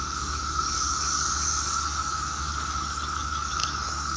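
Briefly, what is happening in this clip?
Chorus of many cicadas singing together: a steady, unbroken drone with a fainter, higher hiss above it.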